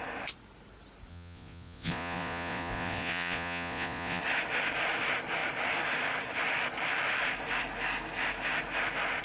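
Butane jet torch lighter burning with a steady hiss, shut off with a sharp click about half a second in; it is relit with a piezo click about 1.9 s in and burns again, the hiss growing louder and wavering as the flame plays on wood, until another click cuts it off near the end.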